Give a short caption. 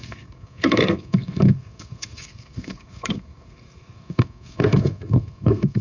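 Plastic clicks, knocks and rattles as the cylinder 6 ignition coil pack of a BMW N54 engine is unclipped and levered out of the cylinder head cover with a screwdriver. The sounds come in scattered single clicks.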